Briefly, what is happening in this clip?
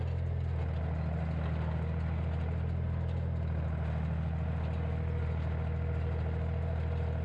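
Massey Ferguson 245 tractor engine running steadily under load, pulling a Massey Ferguson 120 square baler as it picks up hay.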